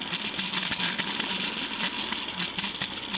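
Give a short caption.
Model railway camera wagon running along the track.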